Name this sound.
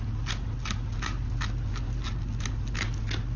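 dog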